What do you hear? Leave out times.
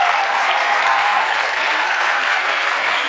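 Audience applauding and cheering, with whoops rising and falling over the clapping.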